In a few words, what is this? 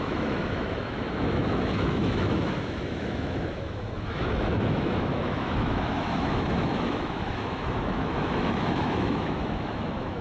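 ocean waves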